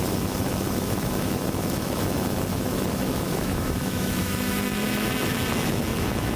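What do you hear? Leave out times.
DJI Phantom 2 quadcopter's motors and propellers running in flight, heard from the camera on the drone. Steady whining tones of several pitches sit over a constant rush of noise.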